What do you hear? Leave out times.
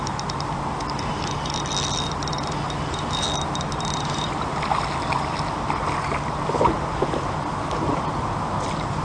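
Water sloshing around a fishing kayak over a steady low rumble while a fish is played and brought to the landing net.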